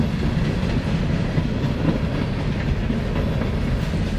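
Freight train of covered hopper cars rolling past: a steady noise of steel wheels on the rails.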